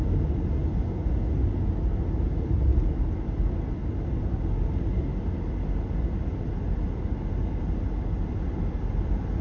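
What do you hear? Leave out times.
Steady low rumble of tyre and road noise from a car cruising along a highway, heard from inside the car.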